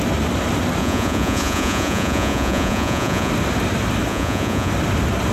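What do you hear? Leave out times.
Heavy rain falling in a steady rush, with a deep continuous rumble underneath.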